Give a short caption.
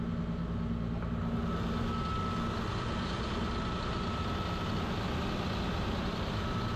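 Caterpillar D7R bulldozer's diesel engine running steadily, warming up shortly after a cold start in extreme cold, with a thin steady high whine over the engine note.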